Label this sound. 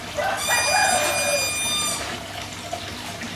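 rooster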